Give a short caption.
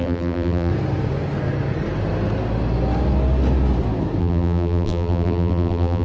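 Scania OmniCity single-deck bus heard from inside the saloon: its diesel engine pulls the bus along.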